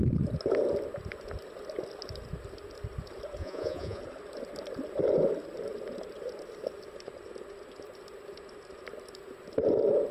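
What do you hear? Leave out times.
Underwater sound picked up by a snorkeler's camera.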